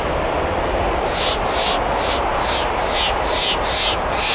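A bird calling a quick series of short, high notes, about three a second, starting about a second in and getting louder and longer toward the end, over a steady wind-like rush with a low rumble.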